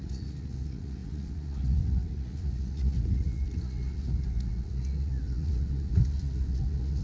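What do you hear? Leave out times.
Wind buffeting the microphone: a steady low rumble.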